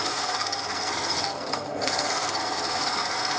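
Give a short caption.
Woodworking power tool cutting and shaping a chestnut workpiece.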